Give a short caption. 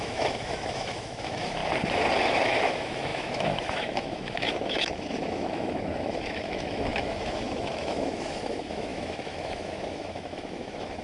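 Skis hissing and scraping over packed snow during a downhill run, mixed with wind rushing over the microphone.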